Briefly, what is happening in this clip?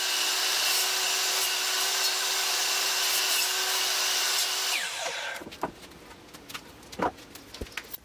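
DeWalt sliding compound miter saw spinning up with a rising whine and cutting through wood, started several times in quick succession.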